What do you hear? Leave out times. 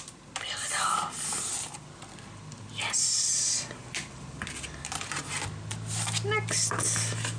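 Cardstock being handled on a tabletop: sheets and strips sliding, rubbing and being pressed down.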